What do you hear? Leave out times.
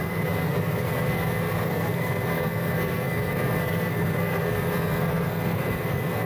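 Helicopter in flight heard from inside the cabin: a steady engine and rotor drone with a low hum and a thin high whine, unchanging throughout.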